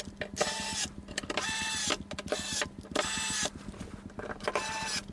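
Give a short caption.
Electric screwdriver driving fan screws into a radiator in a string of short runs.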